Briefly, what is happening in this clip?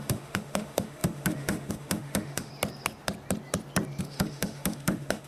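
Metal meat mallet pounding thick raw pork neck steaks on a wooden cutting board to tenderise them.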